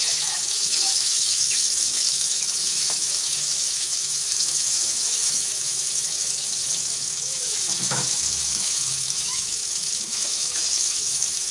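Chicken pieces deep-frying in hot oil: a steady, high hiss of bubbling, with a couple of brief knocks.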